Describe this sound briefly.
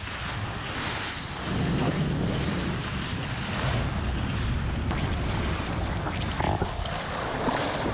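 Wind buffeting the microphone over the rush and splash of water along a moving boat's hull and wake.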